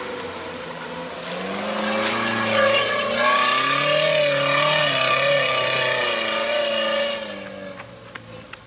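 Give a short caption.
Suzuki Jimny 4x4's engine revving hard under load as it climbs a steep dirt slope, growing louder with its pitch wavering on the throttle.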